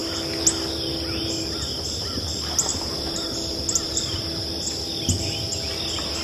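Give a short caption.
Evening insect chorus over a field edge: a steady high-pitched drone with short chirps repeating above it. A few sharp clicks stand out.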